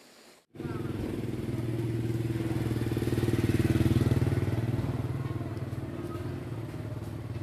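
Motorcycle engine running at a steady pitch, starting abruptly just under a second in, growing louder to a peak about halfway through and then easing off.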